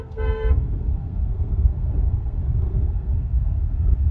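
A vehicle horn toots twice, short and quick, right at the start, over the steady low rumble of a car driving on the road.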